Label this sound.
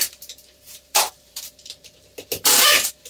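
air tool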